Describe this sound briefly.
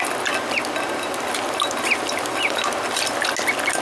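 Ducklings dabbling and drinking from a shallow glass dish of water.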